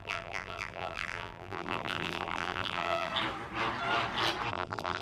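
A flock of flamingos honking, many calls overlapping, louder and denser from about one and a half seconds in.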